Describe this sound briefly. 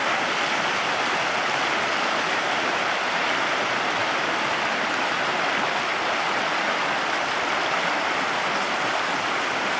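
Small rocky stream running fast over stones and shallow riffles: a steady, unbroken rush of water.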